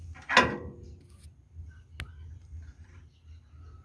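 Close handling noise at a car engine's belt and pulley: a short scrape about half a second in, then a single sharp click a little after two seconds, over a low steady hum.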